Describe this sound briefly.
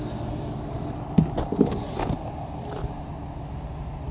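A few sharp knocks and thumps on a plastic kayak as a freshly caught bass is swung aboard and flops about while being grabbed and unhooked.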